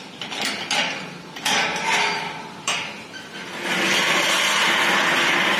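Metal gate being handled and opened: a series of sharp clanks and clicks from the latch and bars over the first three seconds, then a couple of seconds of steady rushing noise.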